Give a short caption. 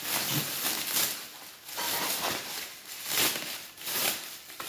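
Clear plastic stretch wrap and air-cushion packing crinkling and rustling in irregular bursts as it is pulled off a parcel by hand.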